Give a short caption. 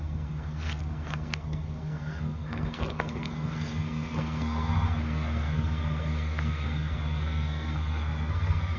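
A steady low mechanical hum, with faint voices of people talking in the background.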